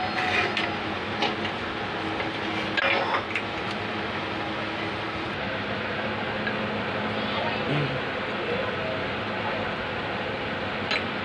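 Light clicks and clinks of kitchen items being handled on a marble countertop while slices of bread are pressed flat by hand, over a steady background hiss; the loudest click comes about two and a half seconds in.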